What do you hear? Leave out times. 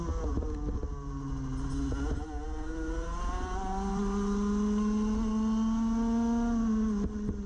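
Rotax Max Evo Senior 125cc two-stroke single-cylinder kart engine at race pace, heard from the driver's seat. The revs climb out of a corner, hold high along a straight.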